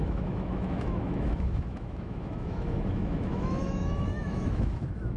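Cabin noise aboard an Airbus A321 rolling on the runway after landing: a loud, steady low rumble from the wheels and engines. A high-pitched voice sounds briefly about three and a half seconds in.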